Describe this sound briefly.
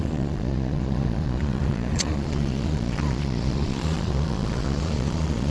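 Steady low rumble of wind buffeting the microphone over fast-flowing river water below a dam, with a couple of faint clicks.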